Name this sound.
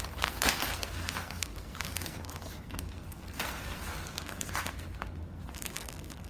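plastic bag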